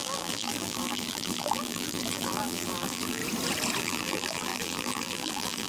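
Ducks quacking faintly over water lapping at the shore, with a few small ticks.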